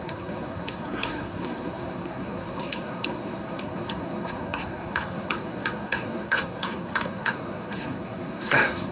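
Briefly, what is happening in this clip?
Boiled spaghetti being tossed with cod roe in a white plastic colander-bowl: scattered clicks and knocks of a utensil against the bowl.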